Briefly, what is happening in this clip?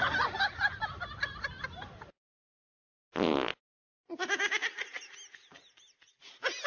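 People giggling and laughing in bursts, broken by short silences where the clips cut.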